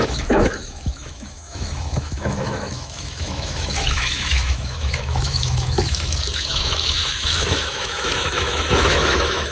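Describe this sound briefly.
Water running from a tap and trickling as someone washes by hand.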